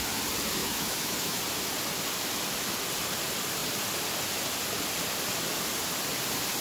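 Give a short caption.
A low-flow waterfall splashing down over rock ledges: a steady, even rush of falling water.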